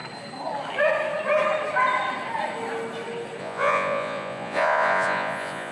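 A dog barking in short, high-pitched barks, about five of them: three in quick succession about half a second in, then two more near the end, the last the loudest.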